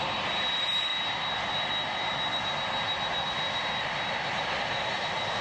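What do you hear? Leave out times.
Boeing 767-300's twin turbofan jet engines running at low power as the airliner taxis slowly past: a steady rushing noise with a high whine held on one note.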